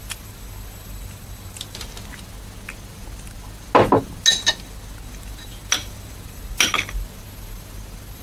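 Eating utensils clinking against porcelain bowls and dishes at a meal: about five sharp, short clinks in the second half, the first being the loudest.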